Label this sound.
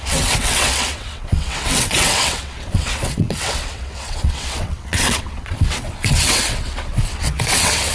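dough kneading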